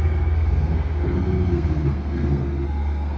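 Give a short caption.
Diesel tractor-trailer engine pulling a loaded flatbed.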